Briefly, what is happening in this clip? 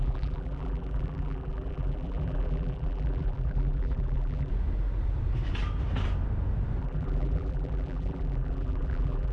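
Steady low rumble of a car driving along the road: engine, tyre and wind noise from the moving car.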